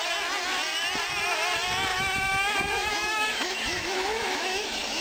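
Several nitro-powered 1/8-scale R/C trucks running laps on a dirt track, their small glow engines buzzing and revving, the pitch rising and falling over and over as they accelerate and back off. One engine holds a high steady whine for a couple of seconds in the middle.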